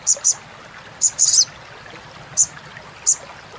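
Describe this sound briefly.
Male olive-backed sunbird (sogok ontong) giving its chattering 'crecetan' call: about a dozen short, sharp, very high notes in quick irregular clusters.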